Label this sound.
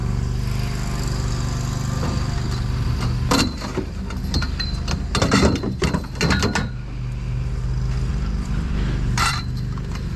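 metal pipes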